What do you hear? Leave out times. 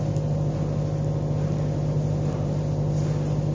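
Steady low hum with a constant pitch, like a motor or appliance running, unchanging throughout.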